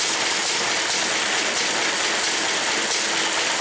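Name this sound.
stationary engine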